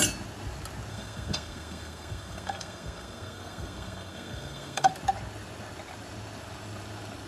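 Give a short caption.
Stainless steel ladle clinking and scraping against a stainless steel pot as greens are stirred with coconut milk, over a low steady sizzle.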